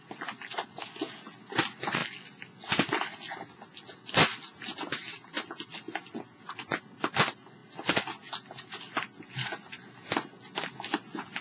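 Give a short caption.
Yellow padded mailer envelope being picked at and pulled by hand: irregular crinkling, rustling and tearing paper with sharp crackles.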